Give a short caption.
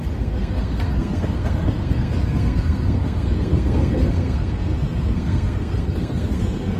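Freight cars of a manifest train rolling past: a steady heavy rumble with wheels clattering over rail joints.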